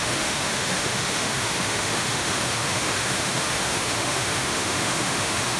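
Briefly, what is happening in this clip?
Water rushing steadily over a small rocky waterfall in a stream.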